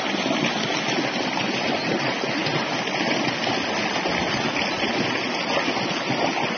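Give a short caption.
Shallow creek rushing over rocks, a steady babble of flowing water.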